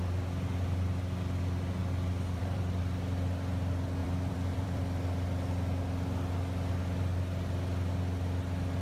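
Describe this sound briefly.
Light single-engine propeller airplane's piston engine and propeller heard from inside the cockpit.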